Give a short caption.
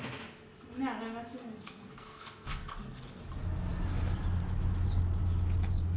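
A vehicle driving, heard from on board.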